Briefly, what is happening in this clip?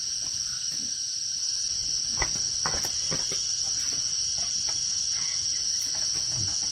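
A steady, high-pitched insect chorus.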